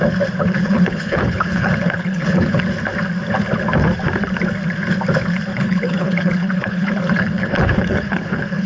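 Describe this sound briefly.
Water rushing and splashing along the hull of an RS Aero sailing dinghy driven hard upwind, with wind buffeting the deck-mounted microphone.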